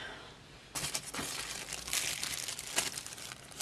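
Plastic zip-top bag crinkling and foam packing peanuts rustling as a bag is lifted out of a packed box, starting about a second in as dense crackly rustling.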